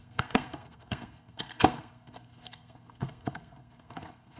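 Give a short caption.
A small cardboard box being handled: irregular clicks, taps and short scrapes of the cardboard.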